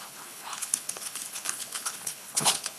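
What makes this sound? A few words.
dogs playing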